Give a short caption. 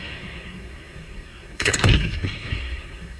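Aerial firework shells going off in four sharp bangs.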